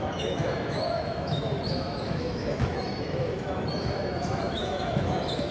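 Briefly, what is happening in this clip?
Gym hubbub: many voices talking at once, echoing in a large hall, with basketballs bouncing on the hardwood court throughout.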